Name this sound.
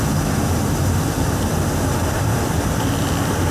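room tone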